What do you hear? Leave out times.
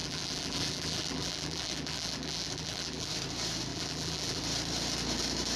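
Gasless flux-core MIG arc welding with a YesWelder MIG205DS and .030 flux-core wire.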